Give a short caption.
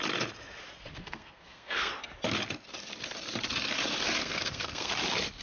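Snowcaster wheeled snow pusher's blade scraping snow and ice along a concrete driveway in a series of pushes, with sharp knocks as it catches and is lifted.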